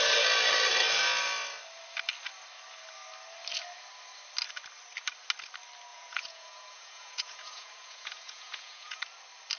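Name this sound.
bench grinder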